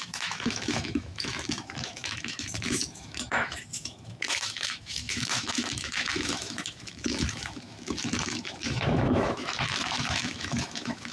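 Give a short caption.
Blocks of dyed gym chalk crushed and crumbled by hand into a pile of loose chalk chunks: a continuous run of irregular dry crunches and crackles.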